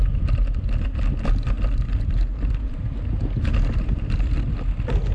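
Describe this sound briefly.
Wind rumbling on the microphone of a camera riding along on a mountain bike at race speed, with frequent sharp clicks and rattles from the bike over rough ground.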